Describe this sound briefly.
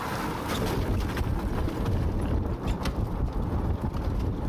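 Four-wheel dog cart rolling over a gravel road: a steady low rumble with scattered knocks, and wind buffeting the microphone.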